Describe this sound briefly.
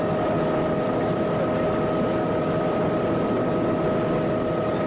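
Steady engine drone of an aircraft in flight, heard from inside the cabin, with a constant high whine held over it.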